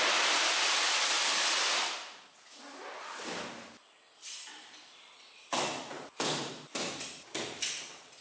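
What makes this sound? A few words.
cardboard box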